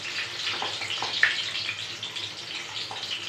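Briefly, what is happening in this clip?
Skewered chicken kababs shallow-frying in hot oil in an aluminium pan.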